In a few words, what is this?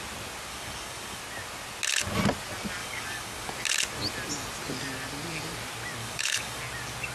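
camera shutter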